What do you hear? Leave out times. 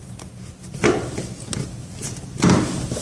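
Scattered small clicks and taps of a nut driver and fingers working the ground-wire screw on the range's sheet-metal cord bracket as it is tightened.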